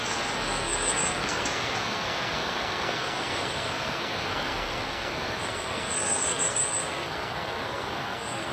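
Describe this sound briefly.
Steady outdoor hiss of wind moving through woodland trees, with a few faint high chirps.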